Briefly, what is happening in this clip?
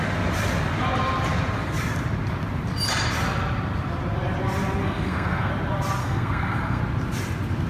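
Indistinct voices talking in the background over a steady low hum, with a few short soft knocks scattered through.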